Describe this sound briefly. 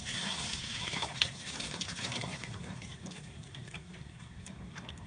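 Boiled banana blossom strips and their cooking water poured from a metal pot into a wire mesh strainer, the water splashing and draining through.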